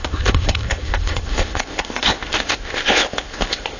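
Crispy roast chicken being torn apart by hand and eaten: rapid, irregular crackling clicks over a low rumble.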